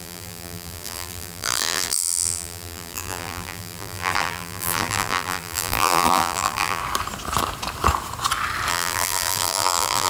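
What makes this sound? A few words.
slime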